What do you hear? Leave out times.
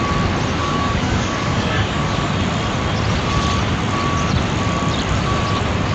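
Steady running noise of a moving vehicle heard from inside.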